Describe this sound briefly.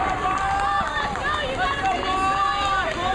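Spectators shouting and cheering on passing cross-country runners, many voices overlapping with long drawn-out calls, over a low steady rumble.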